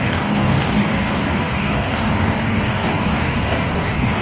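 Steady outdoor background noise with a faint low hum and no distinct nearby sound.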